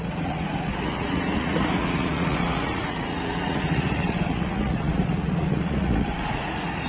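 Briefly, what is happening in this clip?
Motorcycle engine running as it passes along the lane, its note swelling and fading several times.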